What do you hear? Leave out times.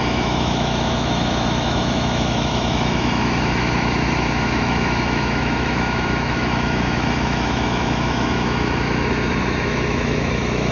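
An engine running steadily.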